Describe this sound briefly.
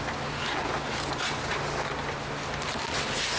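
Soft rustling and scuffing of a fabric grille cover as hands press it onto a car's front grille and stick down its Velcro strips, with a few light taps along the way.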